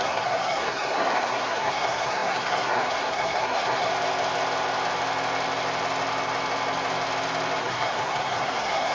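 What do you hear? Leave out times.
Film projector running: a steady, rapid mechanical clatter with a constant hum that does not change.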